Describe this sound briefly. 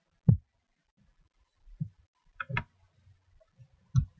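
Scattered clicks and soft thumps of a computer mouse and keyboard in use, about eight in all at uneven intervals.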